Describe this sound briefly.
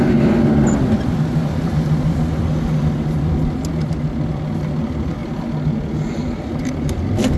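Bass boat's outboard motor running steadily as the boat cruises, a low even hum under a rush of wind and water noise.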